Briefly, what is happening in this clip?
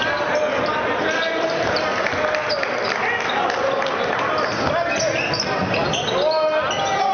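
Live game sound of a basketball being dribbled on a hardwood gym floor, with players and spectators talking and calling out throughout, echoing in the gym.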